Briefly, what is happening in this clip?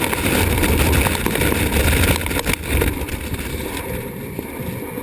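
Freefall wind rushing and buffeting over a body-mounted camera's microphone.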